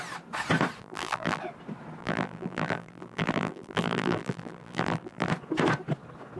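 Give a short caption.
Wood chisel cutting a notch into a wooden chair rail: a run of sharp knocks and cracks as chips split away from the wood.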